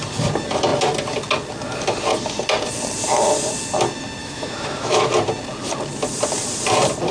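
Scattered light clicks and rustling from handling a small plastic cable connector inside a PC case, as the front-panel power switch lead is pushed back onto the motherboard header pins. The crispest click comes about two and a half seconds in.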